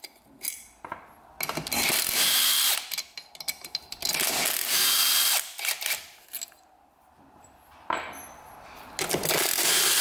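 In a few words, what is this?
power drill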